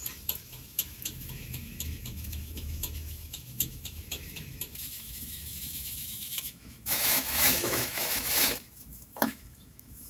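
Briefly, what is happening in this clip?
Flour being shaken through a round metal sieve and scooped from a plastic bag.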